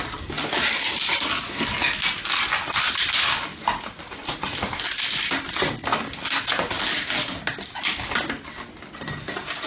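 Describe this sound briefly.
A long 160-size latex modelling balloon being bent and twisted by hand: irregular rubbery squeaks and rubbing.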